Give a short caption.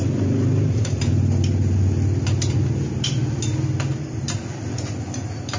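Short metal clicks and clinks of a hand wrench loosening the clutch-cover bolts on a Yamaha Sniper 150 engine, over a steady low hum.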